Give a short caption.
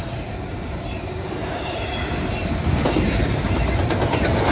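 Double-stack intermodal container well cars rolling past at speed.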